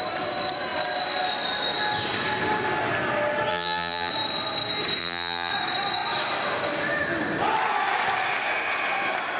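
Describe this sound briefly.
Basketball bouncing on a hardwood gym floor as it is dribbled, over the echoing chatter of voices in the gym.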